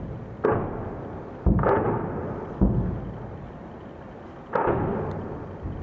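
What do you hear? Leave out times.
Distant explosions of rocket and artillery shells.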